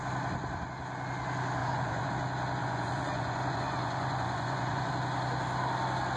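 Ford L-series fire tanker truck's engine running at low speed as the truck rolls slowly past, a steady low hum.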